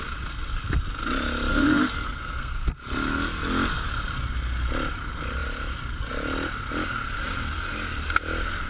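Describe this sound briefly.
Enduro motorcycle being ridden off-road, its engine revving up and down unevenly, with rattling and scraping throughout.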